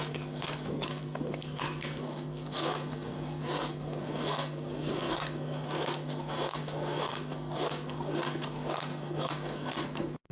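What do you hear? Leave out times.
Close-miked crunching and chewing of black sesame seeds.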